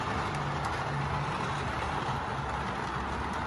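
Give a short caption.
Electric toy train running steadily around its track.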